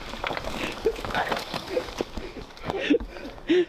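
Loose dirt, dry twigs and pine needles crackling and scuffing as a crashed mountain biker scrambles out of a dirt bank on hands and knees, with a few short vocal exclamations and breaths.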